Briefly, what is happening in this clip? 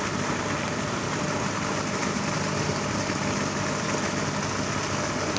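A motor running steadily: a constant low hum under an even hiss, unchanging throughout.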